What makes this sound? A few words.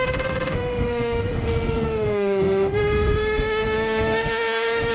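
motorcycle engine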